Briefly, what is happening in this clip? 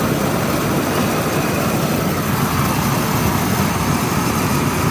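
Long-handled propane burner torch running at full flame, a steady rushing roar that holds at one level throughout.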